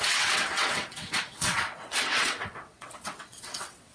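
A plastic paper trimmer being set down on a cutting mat with a sharp clack about one and a half seconds in, amid the rustle and slide of paper and card being lined up under it.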